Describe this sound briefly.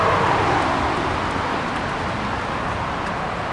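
A vehicle passing by.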